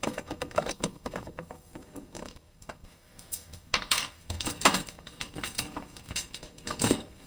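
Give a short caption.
Metal clinks, taps and knocks of screws, hex wrenches and black aluminium extrusion rails being handled as a frame is fitted together and bolted up, over a faint steady hum.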